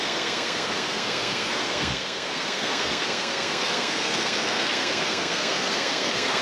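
Shallow creek water running over sandstone ledges and small cascades into pools, a steady rush, with a few low thumps about one and a half to two and a half seconds in.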